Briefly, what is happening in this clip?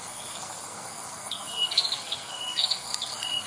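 Small birds calling in quick high chirps over a steady outdoor hiss.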